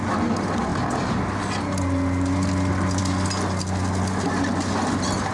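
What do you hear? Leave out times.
Hydraulic demolition shears of a CAT 385C high-reach excavator crushing a reinforced-concrete floor edge, with a dense run of cracking and crunching as concrete breaks and debris falls. A steady diesel engine drone runs beneath.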